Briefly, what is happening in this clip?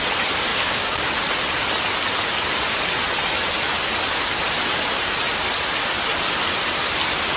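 Steady rain falling on a lake: an even, unbroken hiss that holds the same level throughout.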